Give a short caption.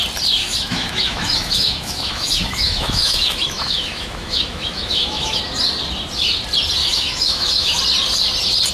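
A chorus of small birds chirping in a fast, unbroken run of high chirps.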